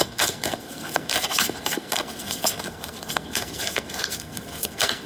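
A deck of tarot cards shuffled by hand: a run of irregular card clicks and flicks, with the sharpest snap about five seconds in.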